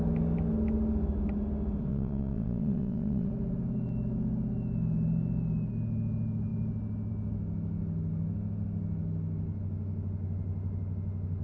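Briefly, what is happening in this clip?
Car engine and road noise heard from inside the cabin, sped up to double speed.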